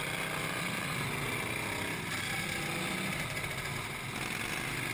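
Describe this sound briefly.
Outlaw racing lawnmower's engine running at high revs, heard from the driver's seat. The note swells and dips as the throttle is worked around the laps.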